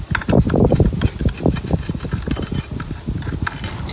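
A screwdriver working the screw of the metal battery hold-down strap in a plastic scooter deck: a quick run of knocks, scrapes and rattles, loudest about half a second in, then thinning out.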